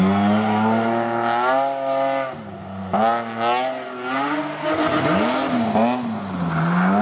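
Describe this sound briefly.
BMW E30 race car's engine revving hard through a hairpin, its pitch sweeping up and down again and again with throttle and gear changes, with tyres squealing as the car slides.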